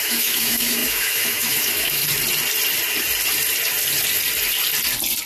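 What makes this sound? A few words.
water tap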